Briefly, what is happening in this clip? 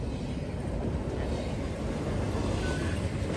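Double-stack intermodal freight train rolling past: a steady loud rumble of steel wheels on rail, with repeated clacks as the wheels cross rail joints.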